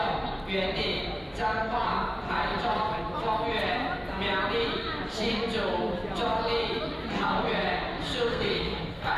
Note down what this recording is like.
In the station hall, Station information broadcast